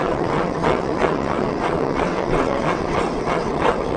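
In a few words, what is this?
blowtorch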